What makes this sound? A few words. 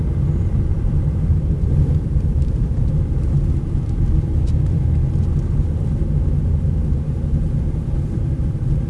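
car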